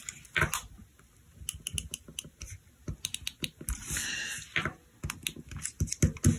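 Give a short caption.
A correction tape dispenser handled and run over a paper sheet: scattered light clicks and taps.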